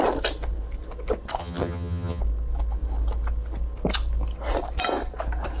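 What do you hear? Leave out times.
Close-miked mouth sounds of eating spicy noodles and pork: wet chewing and biting with frequent small clicks, broken by a few louder, longer slurps of noodles.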